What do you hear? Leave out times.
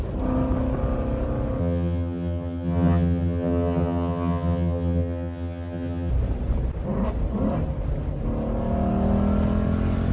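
Ford Mustang Shelby GT350's 5.2-litre flat-plane-crank V8 heard from inside the cabin under hard acceleration, its pitch climbing through the revs several times and dropping back at each gear change.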